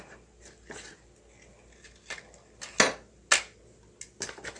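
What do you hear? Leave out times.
Metal kitchen tongs clicking and scraping on a tile floor and rattling small paper bins as they grab one and tip it into another: an irregular string of sharp clicks and short scrapes.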